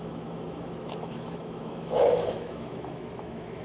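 Chrome footboard assembly of a Honda GL1500 Goldwing being wiggled back by hand, with one short knock a little after halfway, over a steady background hum.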